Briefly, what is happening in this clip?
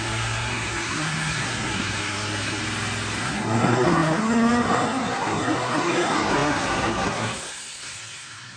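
Supercharged LS V8 in a Chevelle running on a chassis dyno, its note swelling and easing several times.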